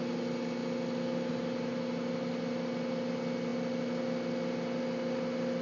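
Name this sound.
fire truck engine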